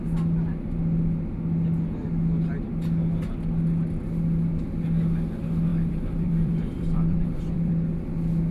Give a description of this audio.
Noise inside the train, Train voice message broadcasting, Dialogue between tourists, Mobile voice, Binaural recordings, Zoom H4n+ Soundman OKM II